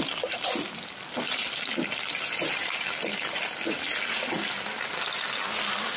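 Halved boiled eggs sizzling in hot oil in a kadai, with a metal spatula scraping and tapping against the pan as the eggs are turned. The scrapes come as repeated short strokes, some squeaky, every half second or so, over a steady sizzle.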